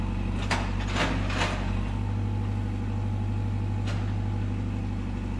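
Caterpillar wheel loader's diesel engine running with a steady low drone, with a few short clatters about half a second in and again about three and a half seconds in as the loader tips a bucketful of gravel onto a pile.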